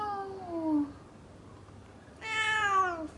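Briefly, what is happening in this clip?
Tabby cat meowing repeatedly.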